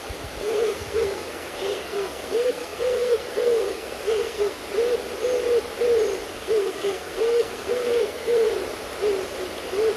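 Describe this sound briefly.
A pigeon cooing.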